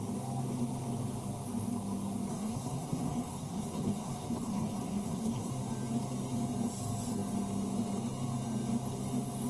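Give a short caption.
A DIY mini mill, its spindle driven by a treadmill motor, runs steadily while a small end mill cuts an aluminium plate.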